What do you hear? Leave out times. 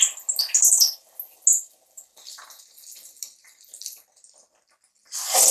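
Balls of urad dal batter dropped into hot deep-frying oil.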